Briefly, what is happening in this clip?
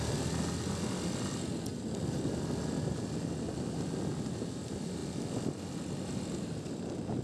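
Motorcycle engine running while riding along a road, with steady road and wind noise; the engine pitch shifts a little as speed changes.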